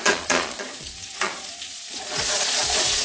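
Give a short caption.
Diced onion, bell peppers and tomato sizzling in hot oil in a nonstick wok, with scattered knocks and clicks.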